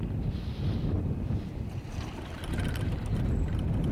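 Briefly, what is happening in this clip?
Wind buffeting the microphone of a camera on a moving chairlift: a steady low rumble.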